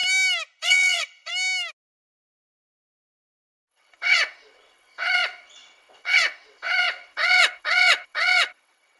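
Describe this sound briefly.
A male Indian peafowl gives four loud, rising-and-falling calls.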